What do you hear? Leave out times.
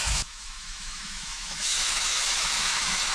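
Food sizzling in hot oil in a pan while being stirred, with small scraping ticks from the utensil.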